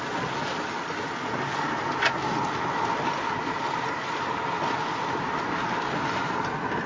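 Steady car cabin noise from a moving vehicle, road and engine running under a faint steady hum. It cuts in abruptly just after the start, with a sharp click about two seconds in.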